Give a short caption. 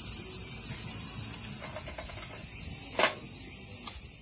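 Loud, steady, high-pitched buzzing of summer cicadas.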